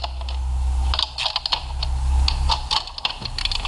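Hand ratchet clicking in short irregular runs as the E-Torx bolts holding the fuel rail are undone, over a low steady hum.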